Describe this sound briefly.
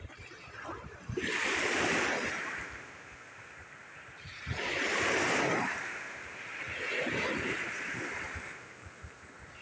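Sea waves washing in over rocks and pebbles at the water's edge.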